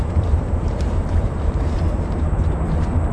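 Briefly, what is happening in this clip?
Boat engine running steadily under way, a constant low hum with rushing noise over it.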